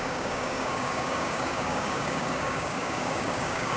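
Airbus A320 jet engines running with a steady rushing noise as the airliner rolls down the runway for takeoff, a whine growing louder near the end.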